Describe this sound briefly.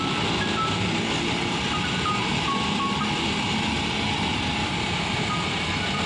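Water tanker truck's engine running steadily close by, with the hiss of water from its hose spraying onto the plants and ground.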